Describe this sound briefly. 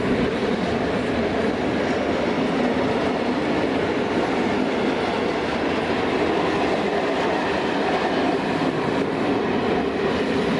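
Freight train of tank wagons rolling past close by: a loud, steady rumble and clatter of steel wheels on the rails.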